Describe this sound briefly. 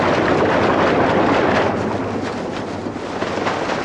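Rough water rushing and breaking.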